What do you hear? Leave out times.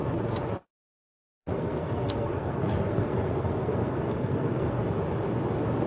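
Steady road and engine noise inside a moving car's cabin.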